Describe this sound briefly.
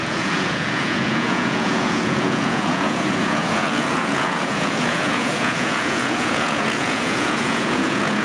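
Motocross bikes racing in a pack: many engines at high revs blend into one dense drone.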